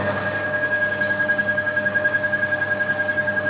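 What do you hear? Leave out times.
Metal lathe running, turning a 316 stainless steel bar with a steady whine over a low hum.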